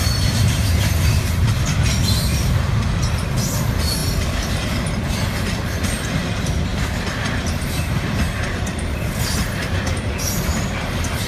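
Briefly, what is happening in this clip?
Double-stack intermodal container train's well cars rolling past: a steady low rumble of steel wheels on rail, with scattered sharp clicks and brief high squeals.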